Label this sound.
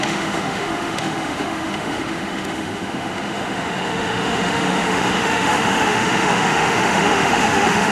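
tractor engine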